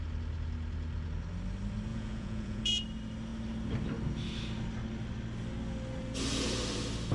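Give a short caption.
Diesel engines idling steadily.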